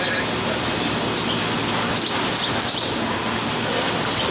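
Steady background noise of an indoor arena, with a few short, high chirps, clustered a little over two seconds in.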